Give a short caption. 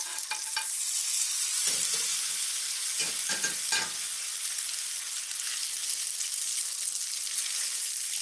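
Grated-potato flatbread frying in vegetable oil in a small non-stick pan.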